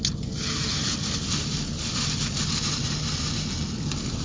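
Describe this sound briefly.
Eating by hand in a thin plastic glove: chewing, with the glove squishing and rustling against rice, over a steady low hum inside a vehicle cabin.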